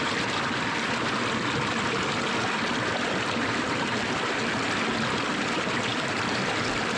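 Upland river water running over rocks, a steady rushing noise.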